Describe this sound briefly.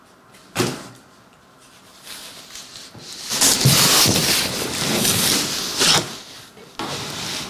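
A cardboard box being handled and moved about on a table.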